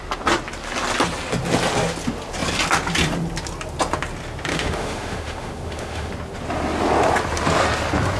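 Footsteps and scattered knocks on the steel floor inside a static electric locomotive's body. There are a few sharp knocks in the first half and a longer, louder stretch of shuffling noise near the end.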